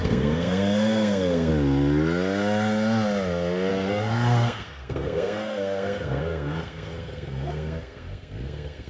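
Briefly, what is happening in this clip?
Two-stroke enduro dirt bike engine lugging at low revs, with clatter as the bike climbs over rocks.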